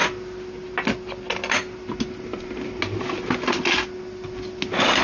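Latches of a hard equipment case snapping open and the case being handled and opened: a few sharp clicks and knocks spread out, with a short rustle near the end. A faint steady hum runs underneath.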